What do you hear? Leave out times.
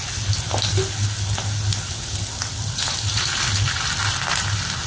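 Besan-and-egg-battered paneer cubes shallow-frying in hot oil in a kadai: a steady sizzle with scattered crackles and pops as the coating cooks.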